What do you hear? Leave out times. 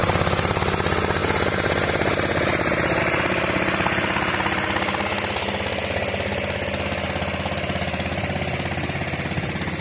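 Kisankraft petrol engine on a single-bucket milking machine running steadily and loudly, driving the vacuum pump.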